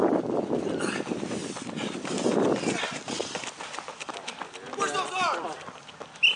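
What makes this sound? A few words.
whistle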